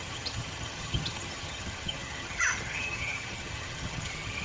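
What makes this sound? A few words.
crow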